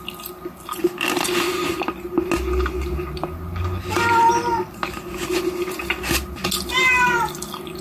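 Two short, high-pitched animal cries, about three and a half and six and a half seconds in, the second falling in pitch, amid scattered small clicks.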